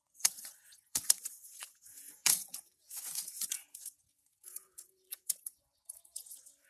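Handling noise from a PVC pipe being turned and moved in the hand close to the microphone: irregular rustling and scraping with sharp clicks.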